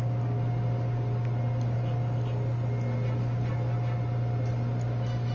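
Steady low hum of shipboard machinery, unchanging throughout, with a few faint ticks over it.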